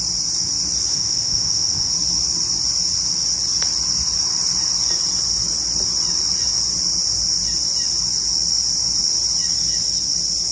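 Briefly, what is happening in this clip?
Evening chorus of crickets: a steady, high-pitched, continuous trilling that does not let up.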